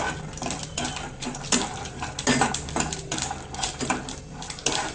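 Steel spatula scraping and knocking against a non-stick kadai while stirring peanuts as they roast, the peanuts rattling across the pan; an uneven clatter of about two or three strokes a second.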